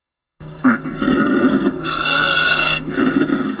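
Surface-supplied diver's breathing inside his helmet, heard over the dive intercom: a run of breaths about a second each over a steady hum.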